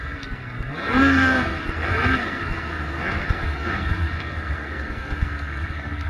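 800 two-stroke snowmobile engine revving hard about half a second in and dropping back, then a second, shorter rev and a few smaller throttle blips, over the steady low sound of the engine running.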